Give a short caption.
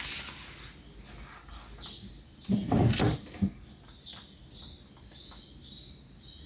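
Small birds chirping repeatedly in the background, short high chirps scattered throughout.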